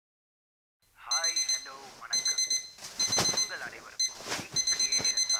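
Soccer-ball-shaped quartz alarm clock beeping in repeated bursts of high beeps, starting about half a second in. The beeping stops at the very end as a hand presses down on top of the clock.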